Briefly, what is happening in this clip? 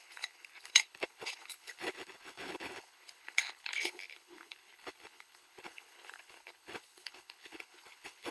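Handling noises from a 1953 USN ND Mark V prototype gas mask being taken apart by hand: scattered sharp clicks and knocks of its hard cover discs and rubber facepiece, with short bouts of crinkling from the paper packing inside it.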